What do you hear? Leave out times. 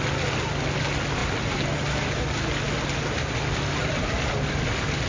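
Steady wash of background noise with faint, indistinct voices and a low hum.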